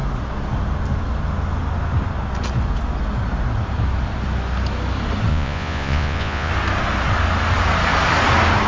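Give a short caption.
Road traffic passing close by: a steady low rumble of engines.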